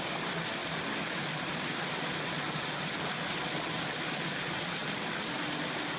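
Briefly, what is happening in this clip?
Small forest stream pouring over a low rock ledge in a little cascade: a steady rush and splash of falling water.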